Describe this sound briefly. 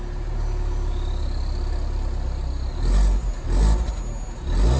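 2018 Opel Corsa GSi's turbocharged 1.4-litre 16-valve four-cylinder engine, heard through its exhaust, idling and revved in a series of short blips.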